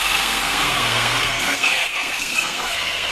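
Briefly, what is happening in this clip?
Cordless drill boring a hole into a steel box-section workbench frame.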